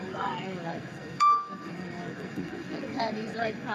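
One loud, sharp clink about one and a half seconds in, ringing briefly before it fades, over faint background chatter of voices.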